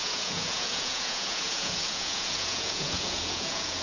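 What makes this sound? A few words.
griddle sizzle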